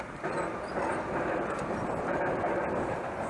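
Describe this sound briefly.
A train passing over a railway bridge.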